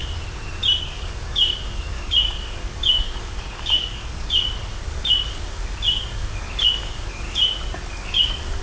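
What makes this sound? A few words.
bird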